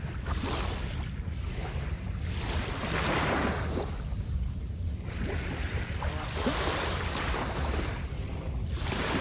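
Sea waves breaking and washing up the shore, four surges that each swell and fall away every two to three seconds, over a steady low rumble of wind on the microphone.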